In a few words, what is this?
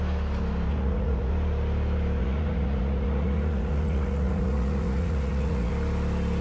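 vehicle engine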